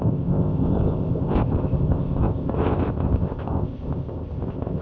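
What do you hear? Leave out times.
Heavy wind gusting and buffeting a microphone, rising and falling in surges.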